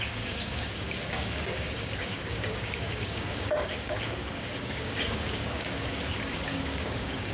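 Hot oil sizzling steadily as rohu fish steaks shallow-fry beside fenugreek seeds just dropped into oil in a kadai, with scattered small crackles. A sharp clink about three and a half seconds in.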